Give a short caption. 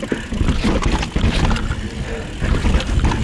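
Mountain bike riding down a rough dirt trail: tyres crunching over dirt and roots, the bike rattling and knocking, with wind rumbling on the microphone.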